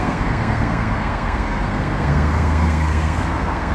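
Street traffic noise with the low hum of a motor vehicle's engine, the hum growing louder a little past the middle and then easing.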